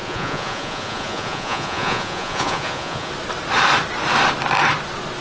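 Bread knife sawing back and forth through the crisp crust of a baked sourdough loaf, a rasping crunch with each stroke, louder near the end. A sharp knock comes just before the end.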